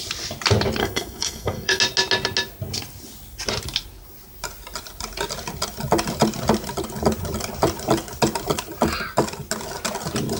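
Wire balloon whisk beating a thin cake batter in a glass bowl by hand: quick, irregular clicking and tapping of the wires against the glass. About one and a half seconds in, a burst of faster, evenly spaced taps sets the bowl briefly ringing.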